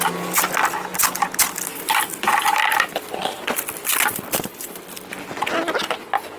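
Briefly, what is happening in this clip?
Hard moulded plastic table parts knocking, clicking and clattering as the legs and frame are handled and pushed together.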